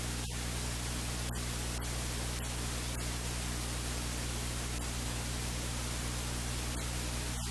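Steady electrical hiss with a low mains hum, from the recording chain, with a few faint ticks in the first few seconds.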